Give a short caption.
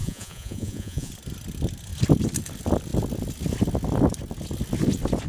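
Mountain bike riding fast down a rough dirt trail covered in dry leaves: the tyres rumble over the ground and the bike rattles and knocks irregularly over bumps.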